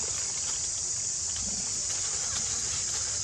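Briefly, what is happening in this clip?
Steady high-pitched insect drone with scattered light rustles and clicks of dry leaves.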